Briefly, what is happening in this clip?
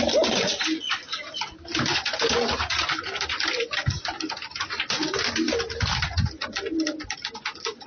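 A flock of domestic pigeons cooing together in a loft, with a steady run of short clicks and rustling scuffles from the birds' feet and wings.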